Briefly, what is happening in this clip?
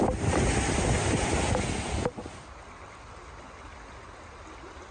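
Loud, steady roar of water falling and splashing at the foot of a waterfall close by, with wind on the microphone.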